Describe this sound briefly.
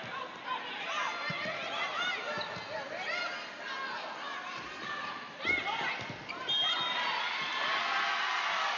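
Sneakers squeaking in short chirps on a hardwood volleyball court during a rally, over a murmuring arena crowd.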